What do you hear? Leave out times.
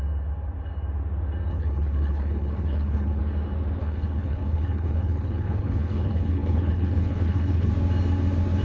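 Diesel-electric freight locomotives hauling a CSX freight train on approach: a steady low engine rumble that grows louder and fuller as the train nears.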